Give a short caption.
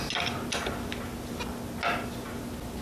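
Hand wrench tightening bolts on a metal lathe: a handful of sharp metallic clicks and clinks, irregularly spaced. The bolts are being snugged up so that vibration won't upset the machine's tolerances.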